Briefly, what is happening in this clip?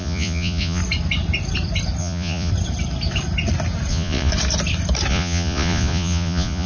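Outdoor ambience of insects and chirping birds over a steady high-pitched drone.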